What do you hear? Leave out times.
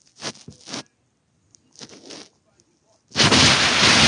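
A white cat licking and grooming its fur right by the microphone: a series of short rustling, scraping bursts.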